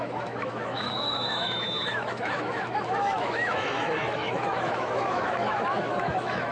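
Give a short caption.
Spectators in the stands at a football game talking and calling out over one another in a steady crowd chatter.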